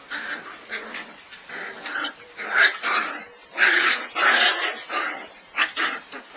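Five-week-old Labradoodle puppies yipping and whimpering in a string of short, high cries, loudest in the middle, stopping shortly before the end.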